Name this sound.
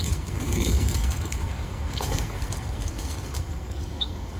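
guineafowl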